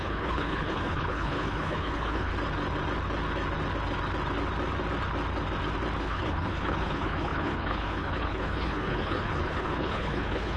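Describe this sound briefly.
A 50 hp Mercury two-stroke outboard with Thunderbolt ignition, running out of the water on a garden hose.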